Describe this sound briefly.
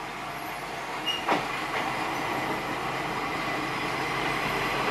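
JR Kyushu KiHa 31 diesel railcar pulling into the station, its engine and running noise growing louder as it comes alongside.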